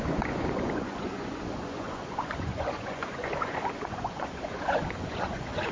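Wind buffeting the microphone, with small waves lapping against a small boat's hull in scattered short splashes and taps that come more often in the second half.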